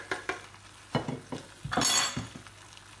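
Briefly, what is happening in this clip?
Parmesan grated on a box grater over a pan of risotto.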